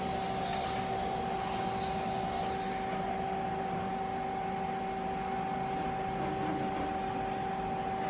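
Nomura NN32YB2 CNC Swiss-type lathe running under power: a steady machine hum with two constant whining tones above it, one higher and one lower.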